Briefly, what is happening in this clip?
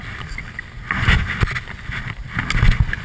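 Skis swishing through deep powder snow, rising and falling in swells.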